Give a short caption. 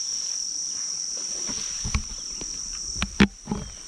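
Steady, high-pitched insect chorus.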